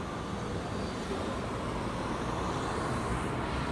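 Street traffic: a vehicle's low, steady rumble of engine and tyres, growing a little louder near the end as a pickup truck draws close.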